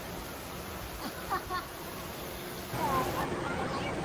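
Indoor water park din: a steady rush of water with a hubbub of voices and scattered children's shouts. It gets louder about three seconds in.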